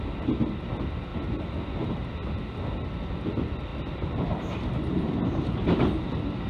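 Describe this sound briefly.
Passenger train running, heard from inside the car.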